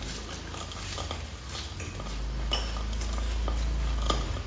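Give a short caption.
Metal cutlery clinking and scraping against ceramic bowls while eating.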